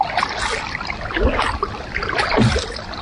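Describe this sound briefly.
Kayak paddle strokes: a carbon paddle's blades dipping and splashing in the water in a steady rhythm, with water running off them. A few low thuds.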